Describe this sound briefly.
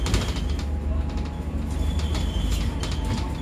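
Ride inside the upper deck of a KMB double-decker bus on the move: the diesel engine runs steadily under load while panels and fittings rattle and creak with frequent short knocks.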